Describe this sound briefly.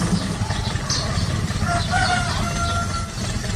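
A rooster crowing, with small birds chirping and a steady low machine hum underneath.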